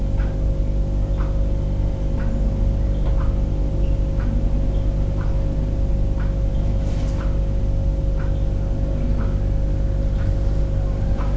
Unnamed Road, Dorchester, UK - New Barn Morning Meditation Pt1
This upload captures the morning chant read in English and then chanted in Vietnamese. (Sennheiser 8020s either side of a Jecklin Disk on a SD MixPre6)